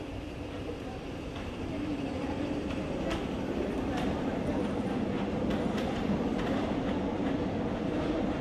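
Paris Métro train pulling out of the station and picking up speed: a steady motor hum under a rumble that grows louder from about one and a half seconds in, with scattered sharp clicks as it gathers pace.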